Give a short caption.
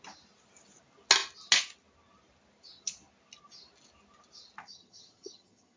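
Eating at a table: spoons and forks clinking and scraping on plates, with chewing and lip-smacking between.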